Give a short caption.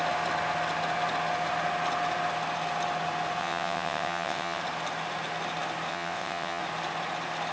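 Alzmetall pillar drill running free, not drilling.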